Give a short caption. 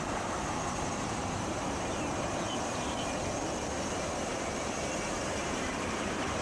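Jet engine noise from an Airbus A380-861's four Engine Alliance GP7200 turbofans on final approach.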